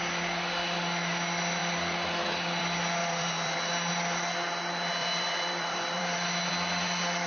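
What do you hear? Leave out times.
DeWalt random orbital sander running steadily on a wooden board with a coarse 60-grit disc, held lightly and left to do the work: a constant motor hum with a few steady high whines over the hiss of the abrasive on the wood.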